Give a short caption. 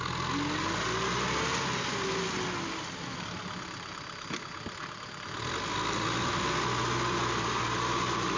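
Kubota M6040SU tractor's four-cylinder diesel engine running under load as it drives a rotary tiller through wet paddy mud.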